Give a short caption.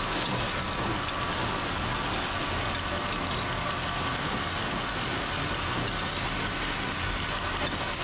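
Belt-driven wood lathe running steadily while a hand-held chisel cuts a spinning wooden bed leg.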